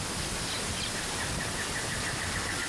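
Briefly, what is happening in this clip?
Waterfall cascading down rock slabs: a steady, even rushing of water. Birds call over it.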